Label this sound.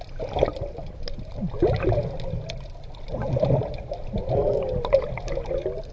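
water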